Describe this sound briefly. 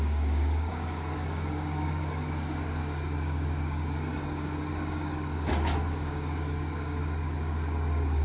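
Hydraulic excavator's diesel engine working.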